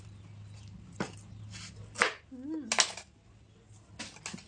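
Kitchen knife cutting through fresh cassava roots onto a wooden cutting board: about five sharp, separate knocks of the blade and the roots on the board.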